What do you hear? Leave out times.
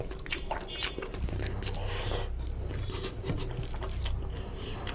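Close-miked mouth sounds of a man eating oily mutton curry and rice with his hand: chewing, with many short wet clicks and squelches of the rice and gravy, over a low steady hum.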